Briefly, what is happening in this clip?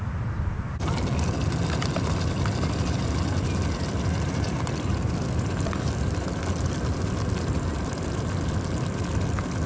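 Steady rumbling wind noise on the microphone, with a few light clicks as mussel shells are dropped into a metal cooking pot.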